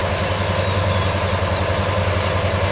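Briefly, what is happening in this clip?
Two diesel locomotives hauling a freight train of oil tank wagons approach. Their engines give a low, steady hum that grows gradually louder throughout.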